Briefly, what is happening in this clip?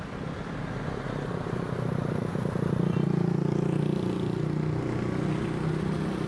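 Car driving on a wet town road, heard from inside the cabin.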